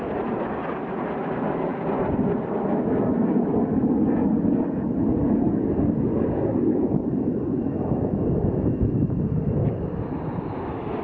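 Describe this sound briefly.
Jet engines of BAE Hawk T1 trainers, each a single Rolls-Royce Turbomeca Adour turbofan, as the aircraft pass overhead.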